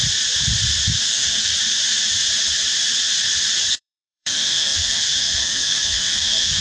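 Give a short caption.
Steady insect chorus, a high shrill hiss, with irregular low rumbles beneath it.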